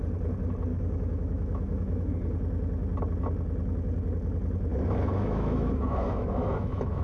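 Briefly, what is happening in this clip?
Can-Am Outlander ATV engine running steadily at low trail speed.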